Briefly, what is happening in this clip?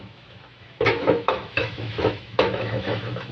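Metal spatula scraping and clanking against a steel wok while stir-frying a tuna and tofu mixture.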